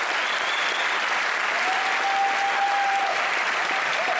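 Auditorium audience applauding steadily, a dense sustained clapping from many hands.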